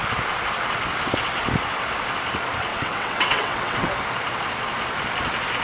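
Heavy demolition machinery running steadily, with a few short knocks and clanks from the work.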